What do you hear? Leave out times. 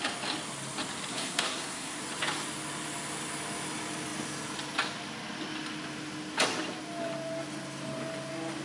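Hitachi Zaxis 200-5G excavator's diesel engine running steadily with a held hydraulic whine, broken by a few sharp knocks.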